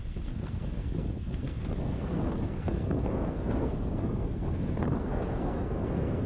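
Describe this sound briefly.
Wind buffeting a helmet-mounted camera's microphone as a mountain bike rolls fast down a dirt and gravel trail. Tyre rumble and many small rattles and knocks come from the bike over the rough ground.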